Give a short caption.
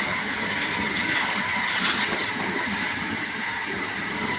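Motorized lift of a Hot Wheels toy track set running with a steady high whine and a geared, ratcheting clatter as its conveyor carries die-cast cars up the ramp. Sharp plastic clicks and clacks come now and then as cars run along and drop through the track.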